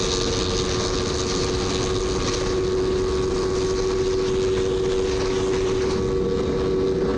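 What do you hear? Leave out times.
Suzuki Raider Fi's single-cylinder four-stroke engine, freshly refreshed with a light port job and cam upgrade, running hard at a steady, near-constant pitch as the bike is ridden, with wind rushing over the microphone.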